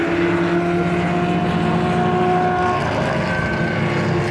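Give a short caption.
A pack of Group C prototype race cars running past at a slow, even pace behind the safety car, several engines each holding a steady note.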